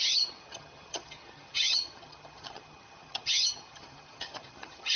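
A bird calling: a short, high call that falls in pitch, repeated four times about every second and a half. Faint small clicks of metal parts being handled come between the calls.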